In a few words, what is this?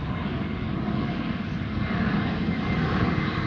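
airplane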